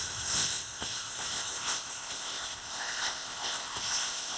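Semolina roasting in ghee with mashed banana, sizzling in a nonstick frying pan while a wooden spatula stirs it, with a few soft scraping strokes against the pan.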